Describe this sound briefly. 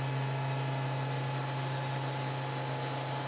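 Unisign Uniport machining centre running, with a loud steady low hum and a hiss of coolant spray at the cutting head.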